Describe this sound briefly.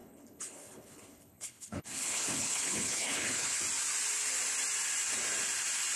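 A few knocks and taps.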